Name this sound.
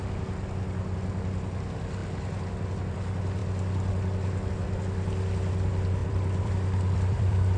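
boat engine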